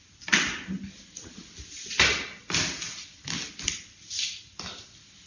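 Handling noises on a kitchen worktop: a series of short rustles and scrapes as silicone oven mitts are taken off and set down and a thin plastic cutting mat is laid out on a pastry mat.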